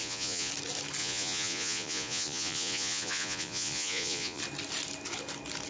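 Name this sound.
plastic bag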